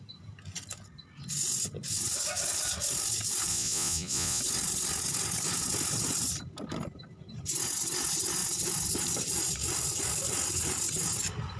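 Coarse sandpaper rasping against the inner friction surface of an automatic scooter's clutch bell as the rear wheel is turned, in two long stretches with a pause of about a second in the middle. The sanding takes out scoring on the bell that is taken for the cause of the judder when pulling away.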